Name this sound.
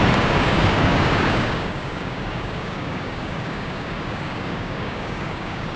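river rapids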